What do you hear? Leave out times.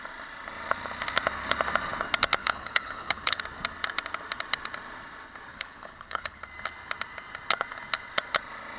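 Suzuki V-Strom 1050XT's 1037 cc V-twin engine running as the bike rides along a rough dirt track, with frequent sharp clicks and rattles from the ride over the uneven surface.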